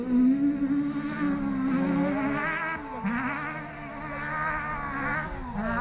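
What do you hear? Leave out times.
Off-road rally car's Suzuki Hayabusa engine accelerating hard.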